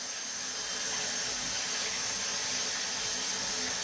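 Water running steadily from a bathroom basin tap, an even hiss.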